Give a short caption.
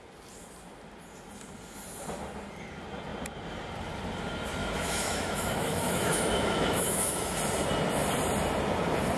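Class 66 diesel-electric locomotive with a two-stroke engine hauling an intermodal container freight train through a station.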